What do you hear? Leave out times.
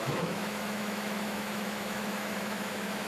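Hydraulic power unit of a 170-ton multi-opening laminating press running under a steady hiss, its pump giving a steady whine while the platens rise.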